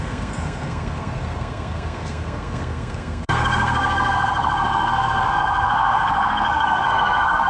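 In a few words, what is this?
police siren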